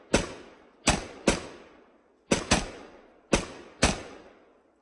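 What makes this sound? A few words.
pistol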